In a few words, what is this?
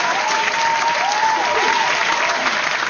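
applause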